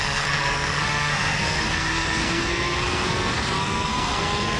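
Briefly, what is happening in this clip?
IAME KA100 100cc single-cylinder two-stroke kart engine running under load.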